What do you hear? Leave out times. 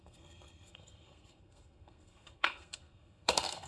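Clacks and knocks of the side (clutch) cover being taken off a Husqvarna 268 chainsaw.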